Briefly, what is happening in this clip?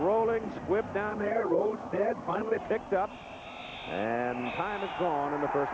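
Voices that sound like speech but were not picked up as words, over the steady noise of a large stadium crowd, as heard on an old TV broadcast.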